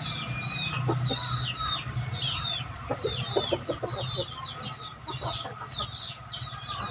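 Aseel chickens clucking softly now and then, with faint high chirping running throughout.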